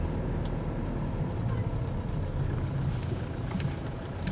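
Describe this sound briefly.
Car cabin road noise: the car's engine and tyres rumbling steadily over a rough, partly unpaved road.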